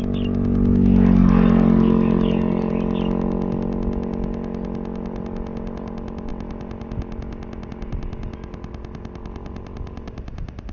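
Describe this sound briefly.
A motor vehicle's engine passing on the adjacent road.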